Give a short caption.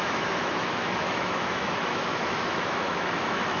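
A MotivePower MP40 diesel locomotive passes close by.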